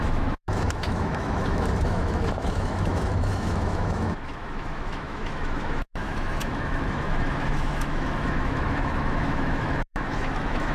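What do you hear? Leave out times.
Steady road and engine noise heard from inside a moving car, with a low hum under the tyre noise.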